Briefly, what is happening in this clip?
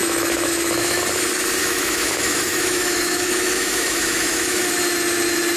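Electric hand mixer running steadily as its twin beaters whip raw eggs in a plastic bowl.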